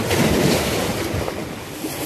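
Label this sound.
ocean surf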